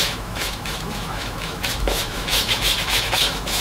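Shaving brush working shaving cream into lather on a stubbled face: a run of quick, repeated bristly rubbing strokes.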